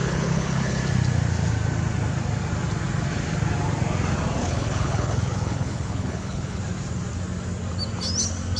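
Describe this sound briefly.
Steady low engine-like rumble of distant traffic.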